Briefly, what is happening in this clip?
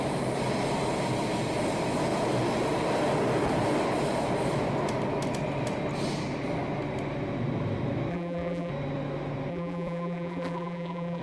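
Singapore MRT train running through an underground tunnel, heard from inside the carriage: a steady rumble of wheels and running gear.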